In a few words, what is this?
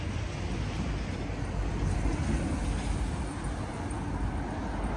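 traffic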